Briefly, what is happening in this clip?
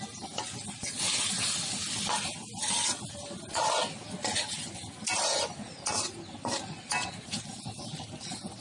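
Steel spoon stirring and scraping potatoes and chopped tomatoes around a metal karai, in irregular strokes, while the oily masala sizzles underneath.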